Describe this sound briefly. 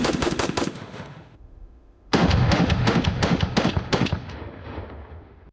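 Big Horn Armory AR500 rifle in .500 Auto Max emptying a magazine. Two quick strings of rapid shots.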